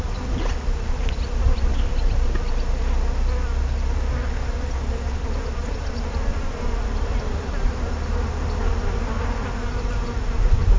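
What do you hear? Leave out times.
Insects buzzing steadily in summer riverbank vegetation.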